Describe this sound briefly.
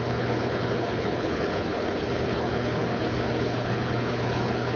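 Shark light aircraft's engine and propeller droning at a steady pitch, heard inside the cockpit, over a constant rushing noise.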